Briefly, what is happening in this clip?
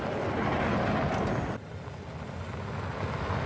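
Mercedes-Benz X350d pickup's V6 turbodiesel and its tyres on a gravel track, heard across several shots: repeated drive-bys that swell and fade, with the engine note climbing as it accelerates.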